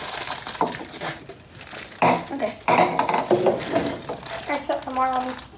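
Small candies rattling in cardboard tubes as they are tipped to the mouth, with wrapper crinkling, two sharp knocks about two and two and a half seconds in, and short vocal sounds from the children, including a brief held hum near the end.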